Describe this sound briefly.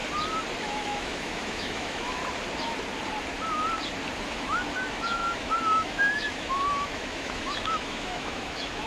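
Steady hiss of rain falling on lake water.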